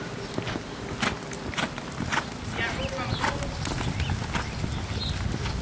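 Hoofbeats of a reining horse, irregular sharp strikes spaced a fraction of a second apart, over a steady low rumble. A brief voice is heard about three seconds in.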